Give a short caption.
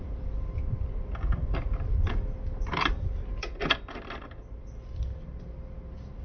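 Scattered metallic clicks and clinks of a box spanner working the rear drive-chain adjuster bolt on a motorcycle swingarm while the chain tension is being set, coming in short clusters, with a faint steady hum underneath.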